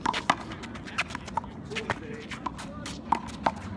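Small rubber handball being slapped by hand, smacking off a concrete wall and bouncing on the court during a one-wall handball rally: an irregular series of sharp smacks.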